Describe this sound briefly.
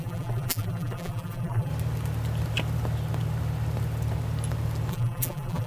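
Scattered small metallic clicks and clinks of .357 Magnum revolvers and cartridges being handled while loading, over a steady low hum.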